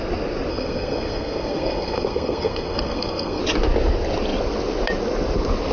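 Steady rush of river water, with a few sharp clicks, the loudest about five seconds in; it stops suddenly near the end.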